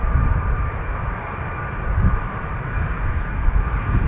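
Boeing 757-200 freighter's Rolls-Royce RB211-535 turbofans on final approach: a steady whine over a low, uneven rumble.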